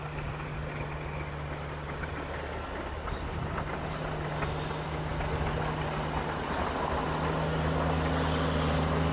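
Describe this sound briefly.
Caterpillar 140K motor grader's six-cylinder diesel engine running under load as the grader blades soil, a steady low hum.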